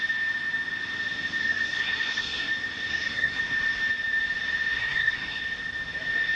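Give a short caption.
Douglas A-1 Skyraider's Wright R-3350 radial engine running on the ground with its propeller turning. A steady high-pitched whine sits over the engine noise.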